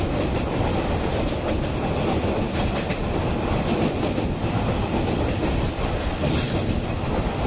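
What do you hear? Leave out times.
Passenger train running at speed over a steel truss girder bridge.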